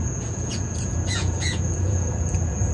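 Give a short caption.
Insects droning outdoors: one steady high-pitched tone held without a break, over a low rumble.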